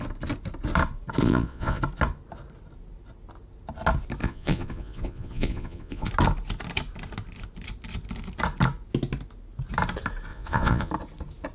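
Irregular small clicks and taps of undoing screws with a precision screwdriver and handling a Bluetooth speaker's circuit board and plastic housing, with a quieter pause about a third of the way in.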